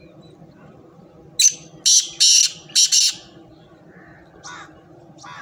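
Black francolin (kala teetar) calling: a harsh, grating phrase of four loud rasping notes in quick succession starting about one and a half seconds in, followed by two fainter notes near the end.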